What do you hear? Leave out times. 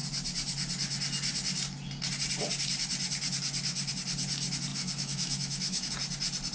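Small wooden lure blank being hand-sanded with a scrap of sandpaper held in the fingers: faint, quick, even rubbing strokes.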